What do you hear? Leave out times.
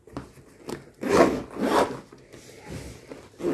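Zipper of a fabric-covered bead-storage case being pulled open in several rasping strokes.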